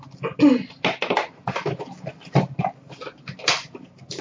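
Handling noise as a plastic puck display case is set down on a glass counter and the lid of a black cardboard box is lifted open: a run of knocks, clicks and scrapes, with a short falling squeak about half a second in.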